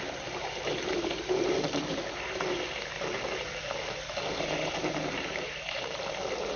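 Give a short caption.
Small homemade 3-volt DC motor drive spinning a propeller through gears and a 2 mm shaft, the propeller churning and splashing the water of a basin while the motor whirs.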